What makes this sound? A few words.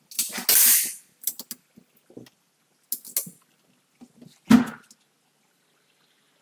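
air rifle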